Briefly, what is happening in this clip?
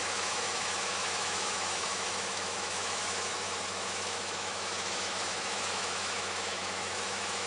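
Yanmar AE447 combine harvester running steadily with a low engine hum and machinery hiss.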